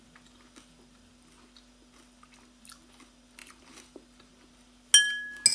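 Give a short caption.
Close-up chewing and mouth sounds of someone eating oysters, with small clicks, over a faint steady low hum.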